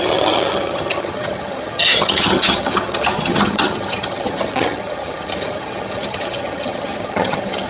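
Irregular light clicks and ticks of a small screwdriver working a screw through a 3D printer tool head's circuit board into its plastic fan. The clicks bunch together about two seconds in.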